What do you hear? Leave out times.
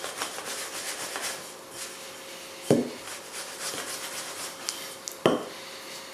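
Wooden rolling pin rolled over floured chapati dough on a wooden tabletop: a soft, steady rubbing, broken by a handful of sharp wooden knocks as the pin meets the table.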